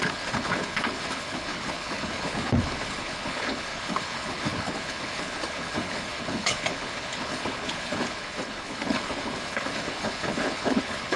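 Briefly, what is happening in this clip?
Steady patter of light rain, with occasional clinks and knocks of metal camp cookware being handled on a wooden table, mostly in the first two-thirds.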